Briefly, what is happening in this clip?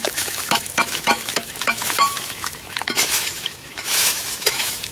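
A flat-bladed metal digging tool strikes and scrapes into a crumbly dirt-and-rock bank, and loose soil and grit patter down.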